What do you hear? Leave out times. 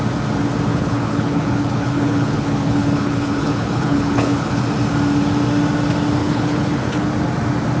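Truck-mounted knuckle-boom grapple crane at work: the engine and hydraulic pump drone steadily under load, with a steady humming tone that swells now and then as the boom moves logs.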